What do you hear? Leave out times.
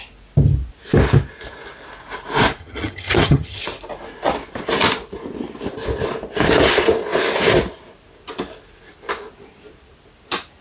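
Scissors cutting through a cardboard mailer in irregular snips, with cardboard crunching and tearing as it is pulled open. A couple of dull knocks on the table.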